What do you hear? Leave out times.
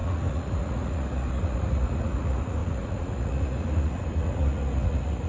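A vehicle running steadily: a low rumble with a faint whine that slowly drifts down in pitch.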